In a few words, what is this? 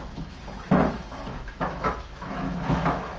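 handled objects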